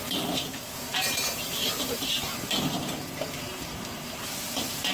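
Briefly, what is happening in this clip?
A metal ladle scrapes and clanks against a wok as food is stir-fried over a high gas flame, over steady sizzling.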